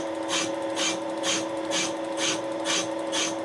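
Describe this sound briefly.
Milling machine running with a Wohlhaupter UPA 5 boring and facing head, its single high-speed steel tool taking a light facing cut.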